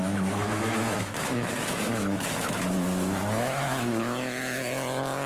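Peugeot 208 rally car engine revving hard on a closed stage. The pitch drops and climbs again several times as the driver brakes and shifts through a tight bend, then rises and holds high as it accelerates away.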